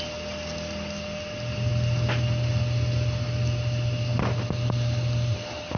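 Pieces of firewood being fed into a small wood-fired stove, knocking against each other and the stove several times, over a steady mechanical hum.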